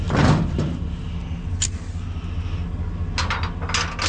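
Tow truck engine running steadily with a low hum. Over it, the steel tow hook and chain clink against the diamond-plate deck: a rattle in the first second, a sharp clink near two seconds, and a quick run of clinks shortly before the end.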